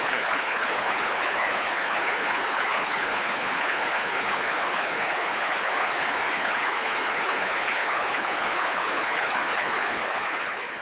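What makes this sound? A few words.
audience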